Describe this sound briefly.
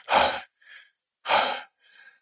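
A man sighing heavily.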